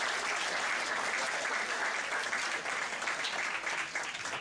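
A room full of students applauding with steady, dense clapping that dies away near the end.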